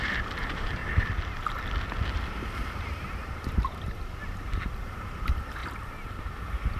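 Sea water lapping and sloshing right around a camera held at the water's surface, with a gusty low buffeting rumble on the microphone and small splashy clicks.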